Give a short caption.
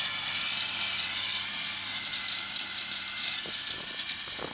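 Diesel engine of a Fendt tractor pulling a forage loading wagon, running steadily as it passes and draws away.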